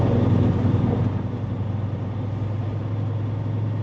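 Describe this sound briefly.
Heavy dump truck's diesel engine pulling a combined load of about 112,000 lb, running steadily.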